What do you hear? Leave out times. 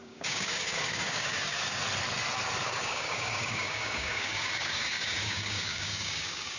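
N-gauge model of a Keihan 5000 series train running into the station.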